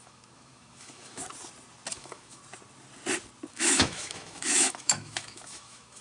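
Leather lace pulled through the lacing holes of a catcher's mitt with a lacing needle: a handful of rubbing, scraping swishes of lace on leather. The longest comes near the end.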